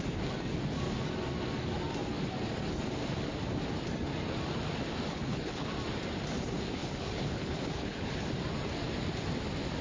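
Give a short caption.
Wind buffeting the microphone and water rushing and spraying off the hull as a fishing boat runs fast through choppy sea, with the boat's engine droning steadily underneath.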